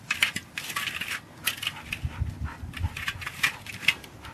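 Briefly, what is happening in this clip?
Ice-crusted snow crunching and crackling under a dog's paws as it romps and pushes a ball about, in irregular busy spells broken by two calmer stretches.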